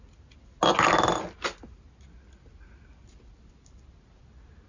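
A brief rattling clink about a second in, then a shorter one: small metal parts, a tool or an aglet, knocking and scraping against a hard work surface.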